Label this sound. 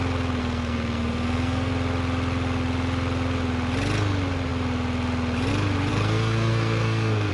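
lawn mower engine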